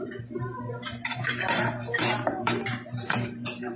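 Metal fork clinking and scraping against a plate while eating, with a cluster of sharp clinks in the middle.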